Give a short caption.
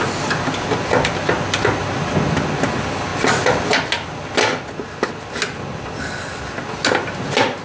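Plastic distributor cap on a Chevy 305 V8 being pressed and wiggled onto the distributor: irregular sharp clicks and knocks, about fifteen of them.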